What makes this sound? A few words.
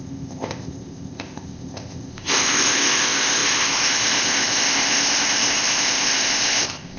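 electric screwdriver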